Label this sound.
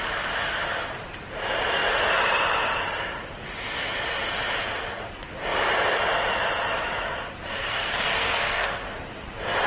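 breathing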